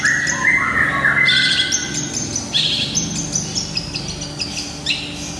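Cendet (long-tailed shrike) singing: a run of short, varied chirping notes, several a second, getting quieter toward the end.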